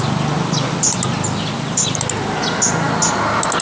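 Computer mouse clicking: three quick double-clicks about a second apart, then a fast run of four clicks near the end.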